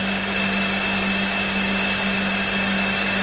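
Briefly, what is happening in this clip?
Milling machine spindle running steadily, a constant hum with a high whine, as a small sharp cutter is fed slowly into the metal plug of a headphone cable.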